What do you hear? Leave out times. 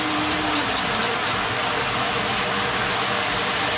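Meat frying in hot oil in a nonstick wok: a steady sizzle with scattered crackles.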